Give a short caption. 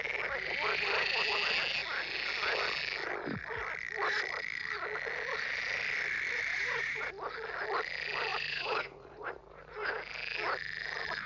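A chorus of male water frogs calling, overlapping runs of rapid pulsing croaks with only brief lulls. Each male calls by blowing up the paired vocal sacs at the corners of its mouth, advertising to females in the spring breeding season.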